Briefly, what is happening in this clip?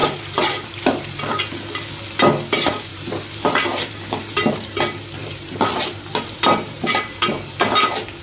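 Chopped tomato, onions, peanuts and cashews frying in hot oil in a metal kadai.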